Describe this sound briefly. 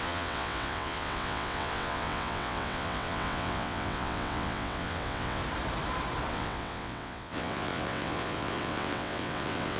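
Loud, steady din of a Burmeister & Wain seven-cylinder two-stroke marine diesel running, close up in its engine room.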